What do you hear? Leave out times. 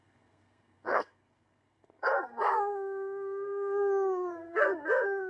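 A person's imitation of a wolf howl, the 'exciting' howl with barks inside it.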